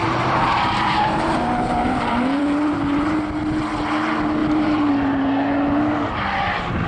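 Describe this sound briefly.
A drift car's engine revving hard, its pitch rising and falling with the throttle, over the squeal of tyres sliding sideways.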